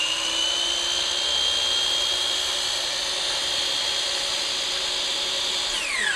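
Electric miter saw running at full speed with a steady high whine as its blade is lowered into a square wooden post. About five and a half seconds in it is switched off and the whine falls steadily in pitch as the blade spins down.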